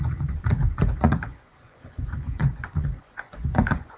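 Typing on a computer keyboard: quick runs of keystrokes in three bursts with short pauses between, stopping shortly before the end.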